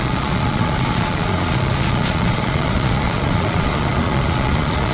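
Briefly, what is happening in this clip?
A steady mechanical hum with a fixed low drone under a broad hiss.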